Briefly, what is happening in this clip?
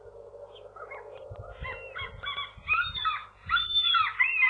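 Gulls calling.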